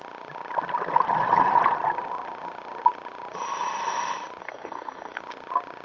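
Scuba diver's regulator breathing heard underwater through the camera housing: a bubbly burst about half a second in and a shorter hiss near the middle, over a steady underwater background.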